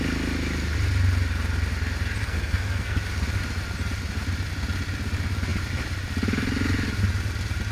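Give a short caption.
ATV engine running under way on a rough trail.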